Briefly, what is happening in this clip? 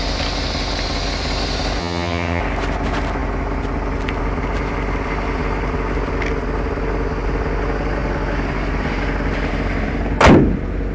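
1979 Mercedes-Benz 450SL's 4.5-litre V8 idling steadily.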